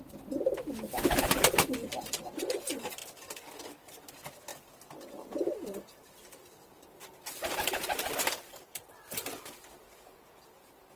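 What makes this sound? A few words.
pigeon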